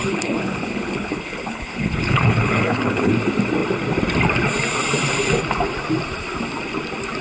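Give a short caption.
Scuba diver breathing through a regulator underwater.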